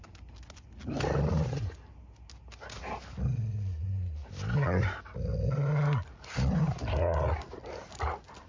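Alaskan malamutes play-fighting, growling and grumbling in a string of short low bouts that rise and fall in pitch, the loudest about halfway through and again near the end.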